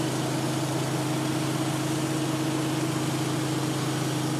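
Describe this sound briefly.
Wood-Mizer LT15 Wide band sawmill running steadily, its band blade cutting through a large white oak log with an even, unchanging drone.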